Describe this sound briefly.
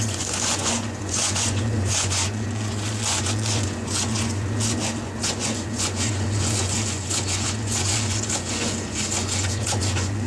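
Chef's knife chopping green onions on a plastic cutting board.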